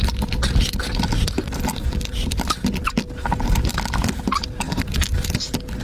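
Shell of a cooked king crab being cut with kitchen scissors and its legs pulled off by hand: an irregular run of close crackling clicks and scraping from the spiny shell.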